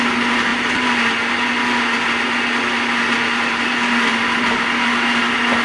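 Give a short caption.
Old countertop blender running steadily, blending ice into a protein shake: a constant motor hum under dense whirring noise, with a couple of short knocks.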